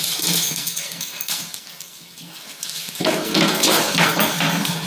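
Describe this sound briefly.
A Yorkshire terrier and white bully-breed dogs playing and scuffling on a laminate floor, their claws clicking and skittering on the hard surface.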